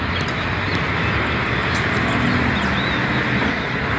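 Steady outdoor background noise, a low rumble typical of distant traffic. A faint humming tone runs through the second half.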